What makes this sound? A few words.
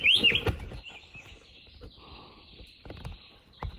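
bulbul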